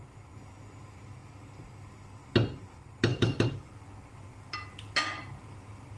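Cookware clinking against a pot on the stove: a sharp strike about two and a half seconds in, a quick run of three, then two more with a short ringing tone, over a faint steady low hum.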